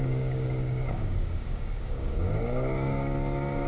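Fishing boat's engine running steadily. It eases off about a second in, then revs up quickly and settles at a higher steady pitch.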